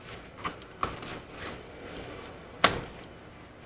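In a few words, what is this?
fabric handling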